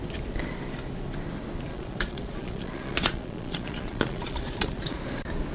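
A flexible silicone mold being bent and peeled off a cured resin coaster, making a run of small, irregular clicks and taps as the mold releases and the hard resin knocks lightly, the sharpest about two and a half seconds in.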